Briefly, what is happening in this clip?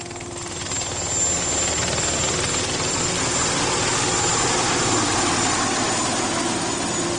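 Transport helicopter in flight.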